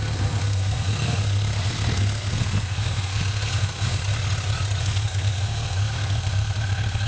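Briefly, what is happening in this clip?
Suzuki GSX 600 F Katana's inline-four engine idling steadily.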